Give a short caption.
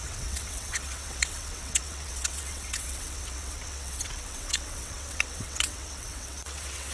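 Steady high-pitched insect chorus in the forest, with scattered sharp clicks and crackles over it.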